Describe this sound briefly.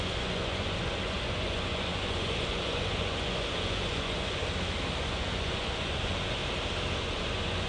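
Diesel engine of a hi-rail excavator running steadily at idle.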